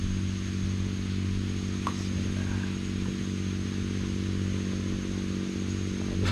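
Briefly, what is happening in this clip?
A small engine running at a steady idle, a constant low hum with no change in speed.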